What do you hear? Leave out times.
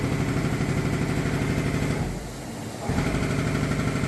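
CNC leather punching machine's punch head running, a rapid steady run of punch strokes through leather.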